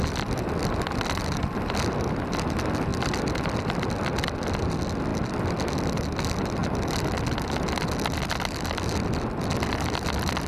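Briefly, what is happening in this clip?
Steady wind rumble on the microphone of a camera mounted on a moving road bike, mixed with tyre and road noise. Occasional sharp knocks from the bike jolting over the road surface.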